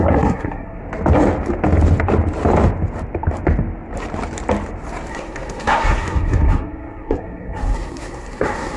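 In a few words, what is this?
cutlery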